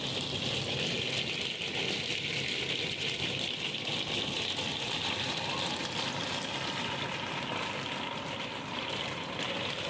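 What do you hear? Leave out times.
Hailstones falling steadily and rattling on a gravel patio, plant pots and a garden table: a dense, even clatter of countless small hits.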